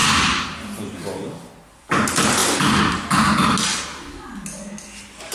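A series of sharp taps and knocks, four or five of them, each dying away over about half a second.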